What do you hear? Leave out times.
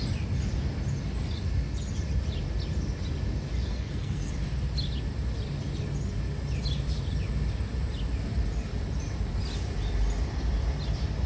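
Outdoor ambience: many small birds chirping in short, scattered calls over a steady low rumble.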